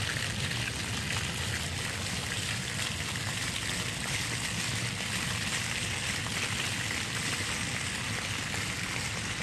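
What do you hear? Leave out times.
Rows of ground-nozzle spray fountain jets shooting water up and splashing back onto wet paving.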